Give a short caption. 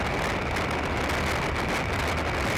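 Derbi Terra Adventure motorcycle cruising at a steady speed, its engine running evenly under heavy wind rushing over the bike-mounted camera's microphone.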